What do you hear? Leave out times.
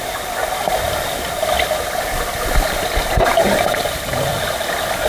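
Muffled underwater sound of a swimming pool: a faint steady hum and wash of water, with a few sharp knocks or clicks.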